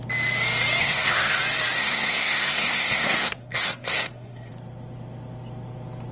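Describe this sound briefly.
Mastercraft power drill boring into the plastic rim of a planter pot.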